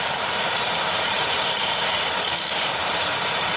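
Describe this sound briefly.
Sped-up hand sanding of a compacted aluminum foil ball with fine sandpaper.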